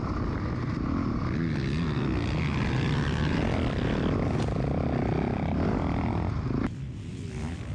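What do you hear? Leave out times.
Motocross dirt bike engines racing, heard from the rider's onboard helmet camera: the engine revs rise and fall again and again through the gears, with other bikes in the pack nearby.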